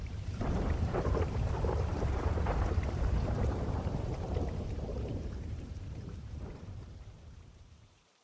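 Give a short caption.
Thunderstorm.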